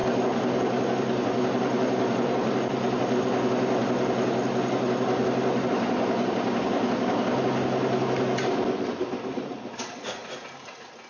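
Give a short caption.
Milling machine spindle running steadily while an end mill cuts a notch into the edge of a fibreglass circuit board.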